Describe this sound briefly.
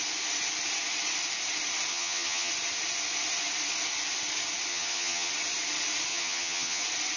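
Sawmill saw running steadily, a continuous high-pitched whine over a hiss, without a break.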